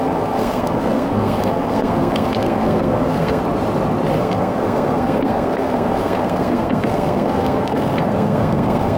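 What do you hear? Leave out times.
Sewer inspection camera's push cable being pulled back through the pipe: a steady rushing noise with scattered sharp clicks and knocks.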